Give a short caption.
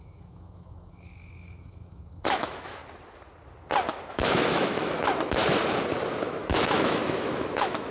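A 16-shot consumer firework cake firing. Before the first shot there is only faint rhythmic chirping.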